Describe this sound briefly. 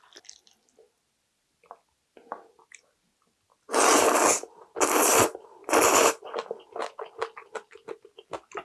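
Jjajang ramen noodles being slurped and chewed.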